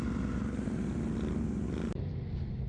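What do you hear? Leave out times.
ATV engine running hard across rough, muddy ground, its pitch rising and falling with the throttle.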